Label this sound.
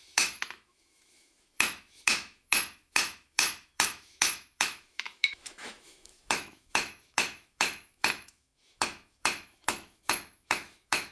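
hammer on anvil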